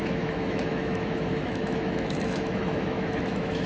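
A person quietly chewing a mouthful of cheeseburger, with faint wet mouth clicks, over a steady background hum.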